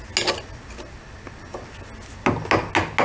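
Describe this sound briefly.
Scattered metal clicks and clinks, some in quick clusters, of hand tools working a C-clip off a Toro Personal Pace mower's drive wheel and taking apart the wheel's ratchet gear.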